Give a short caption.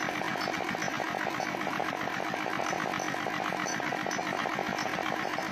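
Dongfeng R175A single-cylinder diesel engine running steadily at speed, with a fast, even firing beat.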